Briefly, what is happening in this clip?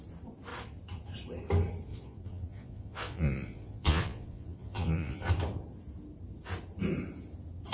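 Irregular clunks and knocks of a boxed lower A-arm being worked and pushed into its mounting points on a Can-Am X3's frame.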